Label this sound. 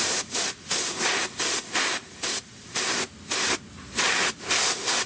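airbrush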